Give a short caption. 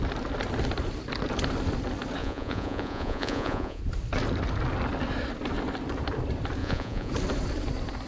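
Mountain bike rolling down a dirt trail: continuous tyre noise on the dirt mixed with wind on the camera's microphone and rattling from the bike.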